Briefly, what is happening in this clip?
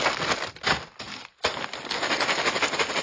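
Plastic candy wrappers crinkling and crackling as hands handle and unwrap sweets.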